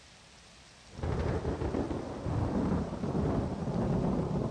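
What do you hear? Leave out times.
Thunder over steady rain.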